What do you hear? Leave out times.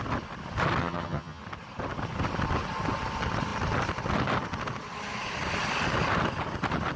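Bus travelling at speed, heard from its side window: continuous engine and road noise, broken by frequent irregular knocks and rattles.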